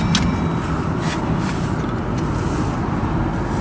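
Steady low road and engine rumble inside a moving car's cabin, with a couple of light clicks at the start.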